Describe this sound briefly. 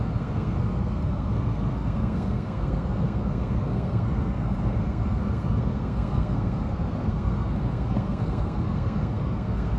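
Steady low rumble of running noise inside the cabin of an E2 series Shinkansen as it runs alongside a station platform.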